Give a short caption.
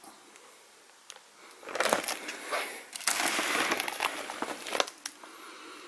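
Plastic shrink-wrap on firework cake boxes crinkling as the boxes are handled and turned over.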